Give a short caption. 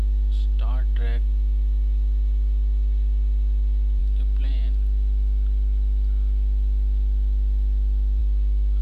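Steady low electrical mains hum picked up in the recording, constant throughout, with a few brief faint voice sounds over it.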